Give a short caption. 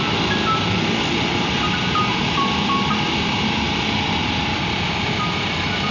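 Water tanker truck's engine running steadily close by, with the hiss of water from its hose spraying onto the plants and ground.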